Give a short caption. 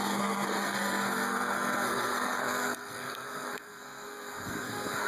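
Thunder Tiger Raptor 50 RC helicopter flying overhead.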